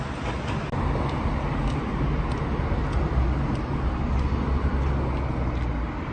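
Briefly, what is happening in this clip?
Street traffic: the steady low rumble of cars running along a road.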